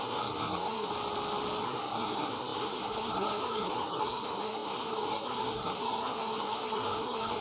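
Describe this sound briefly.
Bixler 2's brushless electric motor and pusher propeller whining steadily over wind rush, heard from the camera mounted on the plane.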